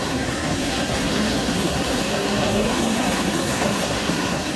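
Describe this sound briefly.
Freight train cars rolling past at speed: a steady, loud rumble and clatter of steel wheels on the rails.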